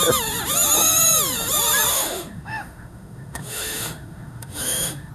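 Eachine E016H micro quadcopter's motors whining on after a low-battery auto-landing, refusing to shut off; the whine fades out about halfway through and comes back in short spells near the end. Snow geese honk in the background.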